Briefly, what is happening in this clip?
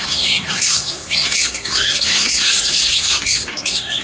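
A group of birds chirping and squawking nonstop, many short high-pitched calls overlapping, with a faint low hum underneath.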